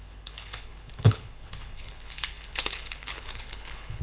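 Foil Pokémon booster pack wrapper crinkling and crackling as it is opened and the cards are taken out, with one knock about a second in.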